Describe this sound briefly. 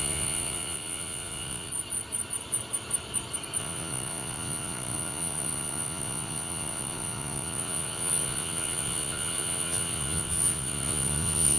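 CNC lathe drilling a deep hole with a twist drill into a spinning metal workpiece.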